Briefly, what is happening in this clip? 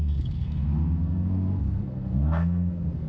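Infiniti G35's V6 engine held high in the revs while the car drifts, its pitch dipping and climbing, with tyres squealing on the pavement.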